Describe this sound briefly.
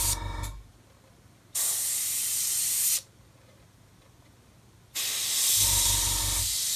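Airbrush hissing as it sprays thinned paint, in four spells with short silent pauses as the trigger is pressed and released. A short low hum comes in during several of the spells.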